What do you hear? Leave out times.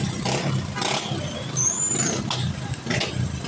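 Passing road traffic on a wet road.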